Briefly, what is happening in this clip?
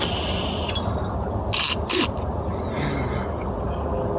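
Glass bong being hit: short bursts of hiss and bubbling as smoke is drawn through the water.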